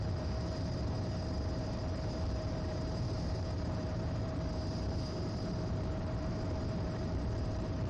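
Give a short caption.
Sikorsky helicopter's engine and rotor noise heard inside the cabin in flight: a loud, steady drone with a constant whine over it.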